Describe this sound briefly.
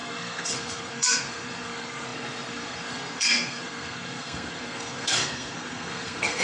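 Scattered sharp clinks and knocks of a glass baking dish as gloved hands press and turn a stuffed whole chicken in it.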